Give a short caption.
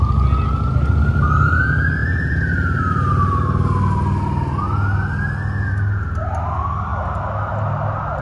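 Police sirens of a vice-presidential motorcade wailing as it passes, several sirens overlapping in rising-and-falling sweeps over the low rumble of vehicle engines.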